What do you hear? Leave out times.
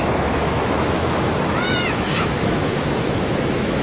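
Steady wash of beach ambience: surf and wind on the microphone, with scattered voices of people crowding round.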